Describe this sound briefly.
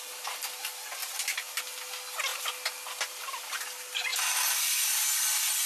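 A wooden board scraping and knocking as it is slid into place on a table saw's table.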